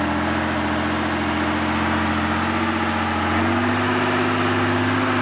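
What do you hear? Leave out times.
Off-road trial truck's engine working under load.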